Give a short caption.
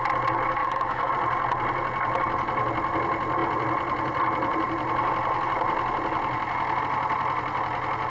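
Small engine of a narrow-gauge Lister rail truck running steadily under way along the track, with scattered sharp clicks and knocks.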